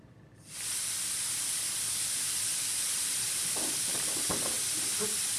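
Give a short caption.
Compressed air blowing steadily from an air nozzle.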